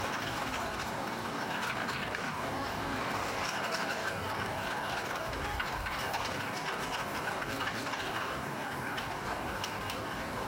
Soundscapes > Nature
Summer midnight rain
Raindrops on the window/metal roof at 4:44am in Seattle, WA.
raining, drops, drip, water, dripping, weather, wet, raindrop, raindrops, droplets, field-recording, shower, rain